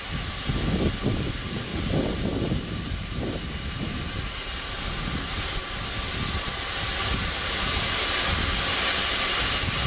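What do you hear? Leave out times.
Steam hissing from Ffestiniog Railway steam locomotive No. 190 as it stands taking water.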